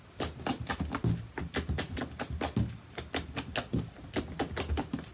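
Sticky homemade slime, made stickier with body wash, being kneaded and pressed against a tabletop by hand, giving irregular sticky clicks and crackles several times a second.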